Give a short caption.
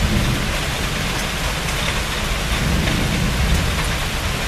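Steady rain falling during a thunderstorm, with a long low roll of thunder.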